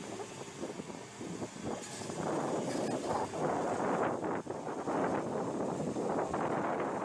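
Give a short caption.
Cat amphibious excavator's diesel engine running while its pontoon track chains clank and rattle as it drives through the water. The noise grows louder and rougher.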